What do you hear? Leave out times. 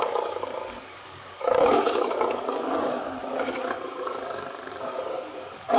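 Lion roaring in repeated rough bouts.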